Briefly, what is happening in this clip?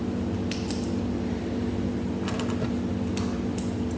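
Plastic Lego bricks being pressed together by hand: a few sharp clicks.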